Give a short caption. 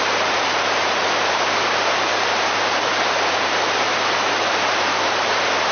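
Steady white noise from the noise output of a Moog CP-251 control processor: an even, unchanging hiss, strongest in the upper range and thin in the bass, with a faint low hum beneath it.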